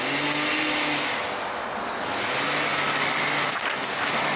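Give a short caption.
A motor engine running.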